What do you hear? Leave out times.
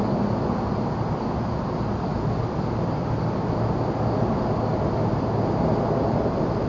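Steady wash of distant highway traffic, with a constant high trill of crickets above it.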